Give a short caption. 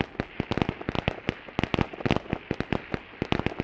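Rapid-fire small fireworks shells launched from a wide row of firing positions, making a dense, unbroken run of sharp bangs and crackles.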